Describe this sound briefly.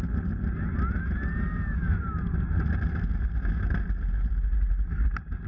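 E-flite Carbon-Z Cub's brushless electric motor and propeller running, its pitch rising and falling with the throttle.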